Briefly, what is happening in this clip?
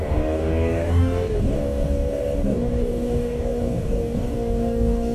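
Yamaha R3's parallel-twin engine accelerating through the gears.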